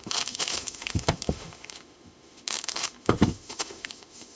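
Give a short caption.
Hockey card pack wrapper crinkling as it is handled and cut open with scissors, in several rustling spells, with two dull knocks.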